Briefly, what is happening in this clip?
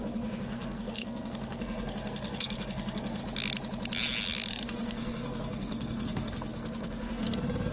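Small outboard motor on a skiff running steadily at trolling speed.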